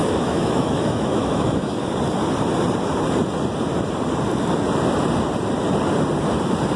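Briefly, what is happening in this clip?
Ocean surf breaking and washing over the rocks along a stone jetty: a steady, unbroken rushing, with wind buffeting the microphone.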